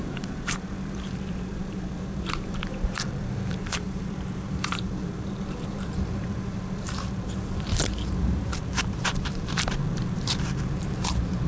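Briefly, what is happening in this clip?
Slime being kneaded, squeezed and poked by hand, with irregular sharp clicks and pops as air is squeezed out, over a steady low hum.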